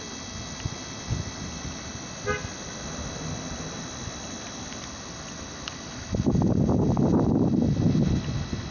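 A Polaroid pocket photo printer running, with a louder whirring rattle for about two seconds near the end as it feeds out a print, over a steady background hiss.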